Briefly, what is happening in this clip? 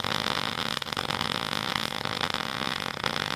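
MIG welder laying a bead on thick steel.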